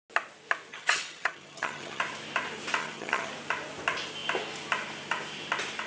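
A clock ticking evenly, about three ticks a second, over a faint steady low hum.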